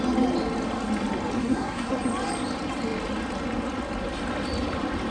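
Indistinct chatter of zoo visitors over steadily running water.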